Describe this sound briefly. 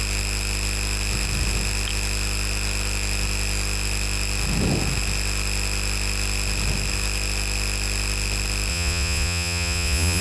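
Marker pen strokes on a whiteboard as lines are drawn.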